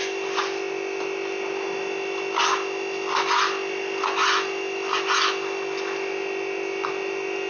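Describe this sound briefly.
Knife slicing raw meat on a wooden cutting board.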